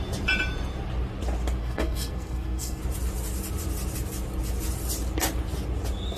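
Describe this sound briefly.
Kitchenware being handled.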